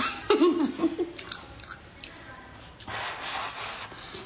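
A woman eating hot noodles: a short wavering vocal sound through a full mouth with chewing and a few wet mouth clicks, then about three seconds in a breathy hiss as she blows on the hot soup to cool it.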